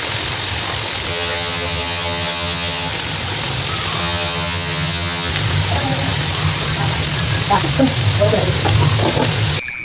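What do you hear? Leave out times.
Coconut milk cooking down in a wok until its oil separates, sizzling steadily, with a few light knocks of the utensils against the pan.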